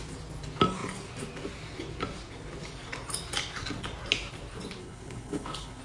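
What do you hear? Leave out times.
Chopsticks clicking and scraping against a stainless-steel bowl, with close-up biting and chewing of a sugar-coated fried cake. The clicks come irregularly throughout.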